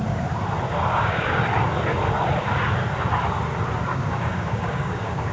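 Airliner's engines running loud as it passes close by: a steady deep rumble under a rushing hiss that swells a second or two in.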